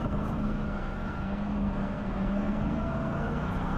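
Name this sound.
truck engine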